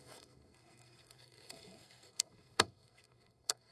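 Several sharp clicks and one loud, solid knock about three seconds in: a heavy punching weight on a flipping rig striking the side of a fiberglass bass boat.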